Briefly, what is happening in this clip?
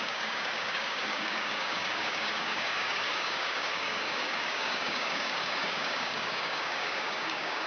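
Model train running along the layout's track.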